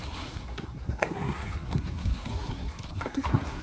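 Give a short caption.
Kayak paddles dipping and splashing in calm water, with scattered drips and trickles. Wind buffets the microphone throughout with a low steady rumble.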